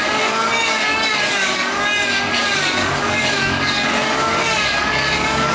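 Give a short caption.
Handheld electric planer running as it is pushed in passes along a trembesi (rain tree) hardwood slab, its motor whine wavering in pitch as the blades bite and cut shavings.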